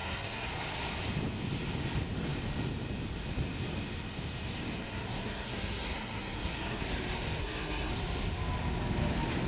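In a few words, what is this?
jet airliner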